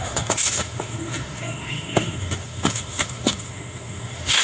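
A rusty wire-mesh rat cage trap with a rat inside clinks and knocks as it is handled and set down on concrete. There are about six sharp metallic clicks, and the loudest comes near the end.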